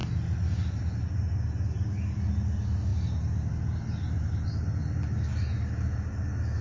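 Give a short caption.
Steady low rumble throughout, with a few faint, short high-pitched chirps now and then.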